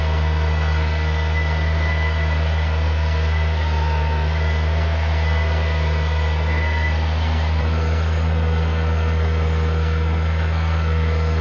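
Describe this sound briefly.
Kioti compact tractor's diesel engine running steadily as it drives and works its front loader.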